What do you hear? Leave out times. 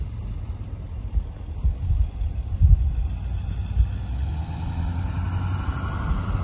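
A motor vehicle passing on the road.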